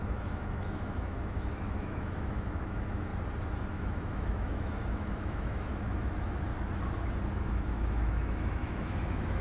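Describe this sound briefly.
Steady, high-pitched chorus of insects, a continuous shrill drone without pause, with a low rumble underneath.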